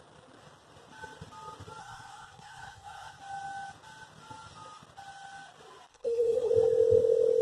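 Touch-tone telephone dialing: about a dozen short two-note keypad beeps, some held a little longer. About five and a half seconds in, a louder steady tone sounds as the call goes through.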